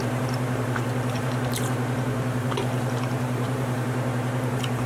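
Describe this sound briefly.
Close-miked chewing of a mouthful of pepperoni pizza, with scattered wet mouth clicks.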